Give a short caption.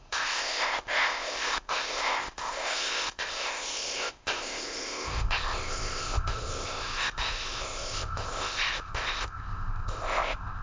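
Airbrush spraying primer in many short hissing bursts, each stopping abruptly between passes.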